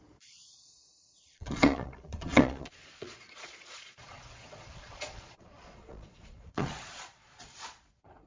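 Household knocks and thuds, the two loudest about one and a half and two and a half seconds in and smaller ones later, with quieter scuffing and rustling between.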